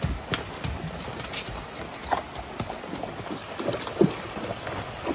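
Horse hooves clopping, then splashing through a shallow creek, over the steady rush of running water.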